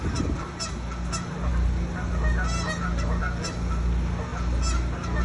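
Birds giving short repeated calls, with a few sharp flaps or clicks, over a low pulsing rumble that starts about one and a half seconds in.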